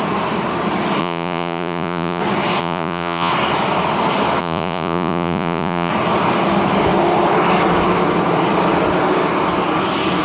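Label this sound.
jet engine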